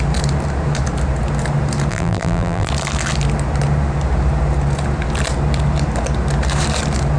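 Plastic wrapping crinkling and tearing as a boxed deck of cards is unwrapped by hand: a dense run of crackles about two and a half seconds in, then a few single sharp snaps.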